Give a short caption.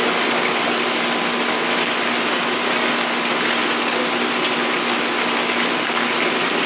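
Rain falling steadily, an even hiss with no breaks, over a faint steady hum.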